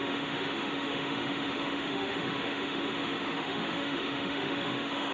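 Oil sizzling steadily around halved boiled eggs frying in a pan, with a faint steady hum beneath; the sound cuts off suddenly near the end.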